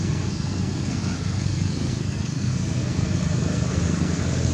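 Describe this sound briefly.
A steady low mechanical hum, like a motor running, under a constant hiss. It holds even throughout with no breaks.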